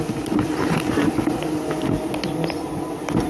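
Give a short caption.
Mandaguari-preta stingless bees (Scaptotrigona) buzzing in a steady hum around their opened nest, a colony disturbed and defensive. Scattered light clicks and taps of handling sound over it.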